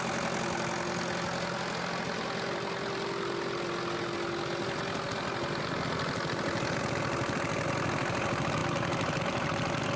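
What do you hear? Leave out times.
1953 Steyr 280 tractor's diesel engine running steadily while pulling a plow.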